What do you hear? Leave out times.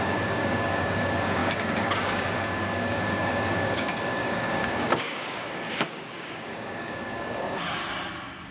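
PROFAB Manual Stitch Pro stitch welding machine running: a steady low hum and a high, steady whine over a rattling mechanical noise, with sharp clicks now and then.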